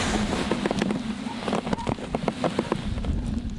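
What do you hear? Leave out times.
Close rustling and crackling handling noise as the angler shifts and moves with a body-worn camera, with wind buffeting the microphone.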